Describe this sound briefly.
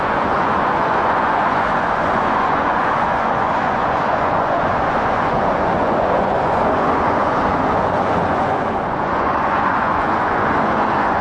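Steady motorway traffic: the tyre and engine noise of lorries and cars passing at speed, swelling and easing slightly as vehicles go by.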